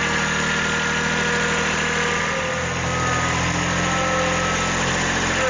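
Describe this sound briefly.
Compact tractor engine running steadily.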